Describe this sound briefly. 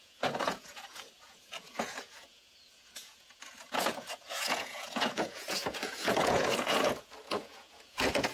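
Green bamboo poles knocking and clattering against each other as they are handled, and a machete striking and trimming them in sharp, irregular chops.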